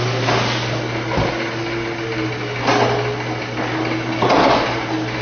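LiftMaster 8500 jackshaft garage door opener running steadily with a constant hum, raising a heavy wood sectional door up its high-lift tracks. A few short knocks come along the way, about a second and a half apart.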